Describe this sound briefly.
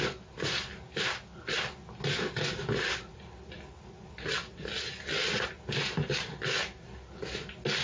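Hands mixing grated cheese into a crumbly rubbed-in scone mix in a plastic bowl: irregular rustling and scraping strokes.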